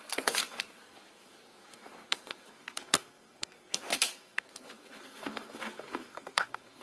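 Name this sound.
bedding rustling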